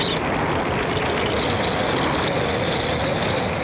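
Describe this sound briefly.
Car driving at steady speed: continuous engine and tyre noise.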